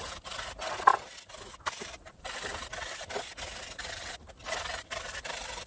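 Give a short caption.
Wooden stick scraping as it works epoxy resin into cracks in an ash tabletop.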